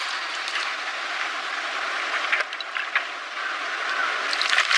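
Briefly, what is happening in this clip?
Steady outdoor background noise, like distant traffic, that starts abruptly a moment in, with a few light clicks and rustles over it.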